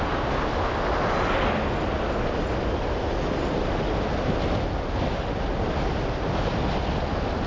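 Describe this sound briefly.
A car driving, heard as steady, low road and wind noise from the tyres and airflow.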